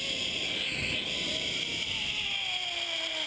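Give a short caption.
Zipline trolley pulleys running along a steel cable, a steady whirring hiss with a thin whine.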